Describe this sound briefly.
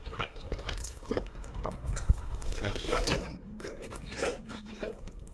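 Close-miked eating of crab and rice.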